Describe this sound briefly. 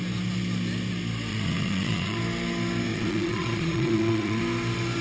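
A car engine idling steadily.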